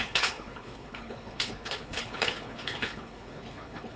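Small spice jar shaken and tapped over a dish: a run of sharp, irregular clicks and taps, about eight in all.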